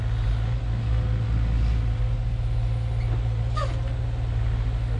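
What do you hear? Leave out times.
Caterpillar mini excavator's diesel engine running steadily under load as it digs a trench.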